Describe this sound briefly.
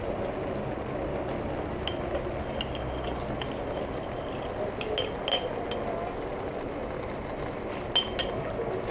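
Metal spoon clinking several times against a glass jar and pan as thick tomato paste is spooned into the jar, each clink sharp and short with a brief ring.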